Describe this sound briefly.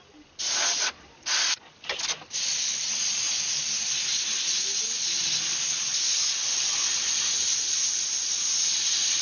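Airbrush spraying paint.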